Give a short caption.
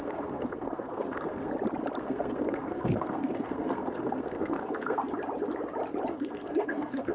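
Dry ice bubbling and fizzing vigorously in water in a steel mixing bowl, under a soap film that traps the fog.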